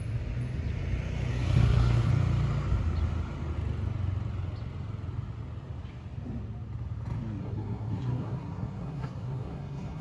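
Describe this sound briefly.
Street ambience while walking: traffic sound over a low rumble.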